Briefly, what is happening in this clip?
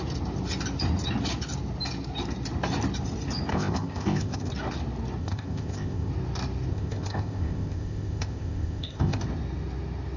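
Kobelco crawler excavator's diesel engine running steadily under load as the machine climbs the steel ramps onto a low-bed trailer, with repeated metallic clanks and knocks from its steel tracks.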